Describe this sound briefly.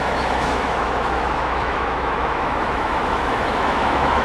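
Steam locomotive 60163 Tornado, a three-cylinder Peppercorn A1 Pacific, approaching and passing with its train of coaches.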